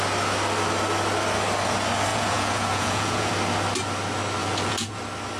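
Steady hum of running refrigeration equipment in a condensing unit area, with two sharp metallic clicks near the end as a sheet-metal electrical disconnect box cover is pulled off.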